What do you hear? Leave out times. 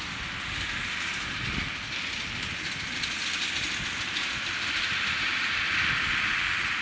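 Ford 7840 tractor running under load as it pulls a Vicon MP800 big square baler, with the baler's mechanical clatter over the engine and a steady hiss.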